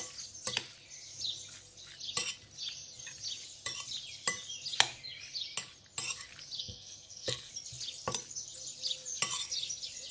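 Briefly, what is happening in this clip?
Metal spoon stirring grated beetroot salad in a glass bowl.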